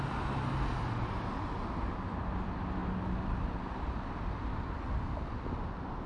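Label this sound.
traffic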